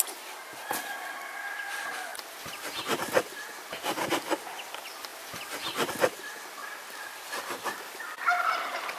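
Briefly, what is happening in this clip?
Domestic fowl calling repeatedly in the background.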